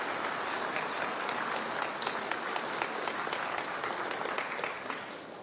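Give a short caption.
Audience applauding.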